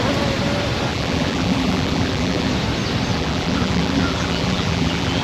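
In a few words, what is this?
outdoor ambience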